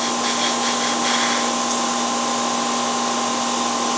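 A steady machine drone: an even whir with a few constant hum tones, running without change.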